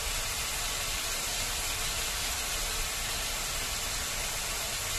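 Chopped tomatoes frying in oil in a steel wok, a steady, even sizzle.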